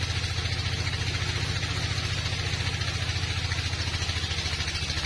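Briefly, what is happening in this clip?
Band sawmill driven by a Dong Feng engine, running steadily while the blade cuts through a large hardwood log.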